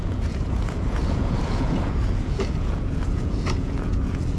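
Wind buffeting the microphone, a steady low rumble, with two faint clicks in the middle of it.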